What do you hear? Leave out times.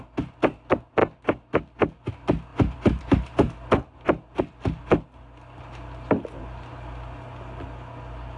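A green shaker canister being shaken and knocked to get the contents out.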